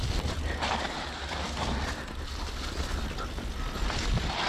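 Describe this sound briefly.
Mountain bike rolling along a dirt trail.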